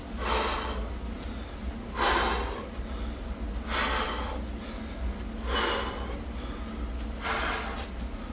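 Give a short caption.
A man breathing hard while exercising.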